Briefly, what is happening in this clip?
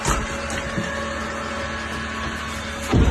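HP printer running as it feeds out a printed sheet: a steady mechanical hum made of several even tones, broken by clicks and knocks.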